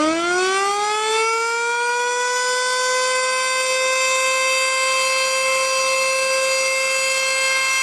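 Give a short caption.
Sentry 14V-B electromechanical tornado siren winding up from a low pitch to a steady high tone during a siren test.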